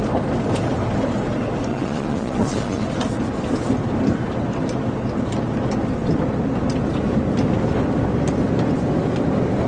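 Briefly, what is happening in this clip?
Pickup truck heard from inside the cab, driving slowly on a gravel road: a steady engine and tyre rumble with scattered faint clicks.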